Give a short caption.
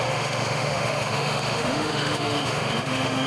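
Kisankraft KK-IC-212P power weeder's 7 hp four-stroke engine running steadily under load while its rotary tines till the soil.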